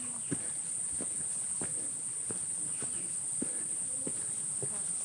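A steady, high-pitched chorus of insects chirring, with walking footsteps on the trail at about one and a half steps a second.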